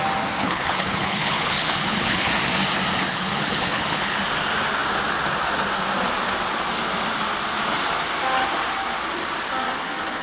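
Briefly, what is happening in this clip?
Lionel O gauge NW-2 switcher and freight cars rolling steadily along three-rail track, with a continuous rumble from motor and wheels.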